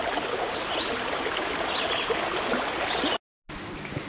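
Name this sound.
stream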